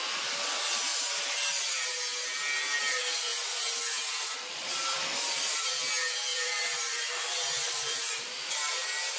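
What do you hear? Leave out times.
Handheld electric angle grinder running against a steel car frame, with a steady high motor whine over the rasp of the disc on metal.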